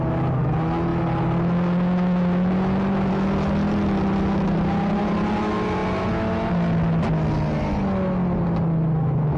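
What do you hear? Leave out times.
In-car sound of a four-cylinder tuner race car's engine held at high revs on the oval.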